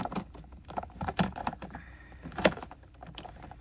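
Small bottles clicking and knocking against each other and against a clear plastic storage box as a hand rummages through them: a quick, uneven run of sharp clicks with one louder knock past the middle.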